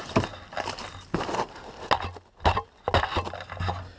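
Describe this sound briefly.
Knife-tipped spear jabbing and scraping at cardboard and wooden targets: many sharp knocks and stretches of scraping. Rattling and rubbing comes through the GoPro mounted on the spear's shaft.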